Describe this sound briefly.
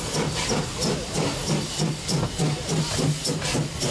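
Steam locomotive working hard as it gathers speed past.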